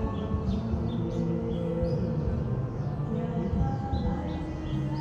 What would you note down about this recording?
karaoke, Birds singing, Group of elderly people singing, Traffic Sound, Zoom H4n +Rode NT4